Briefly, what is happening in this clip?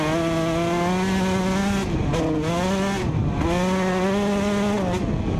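2004 Honda CR125R's 125 cc two-stroke single-cylinder engine with a full Pro Circuit exhaust.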